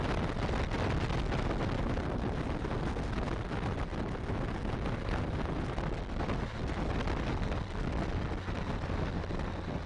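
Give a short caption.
Motorcycle riding at road speed: heavy wind rushing over the bike-mounted microphone.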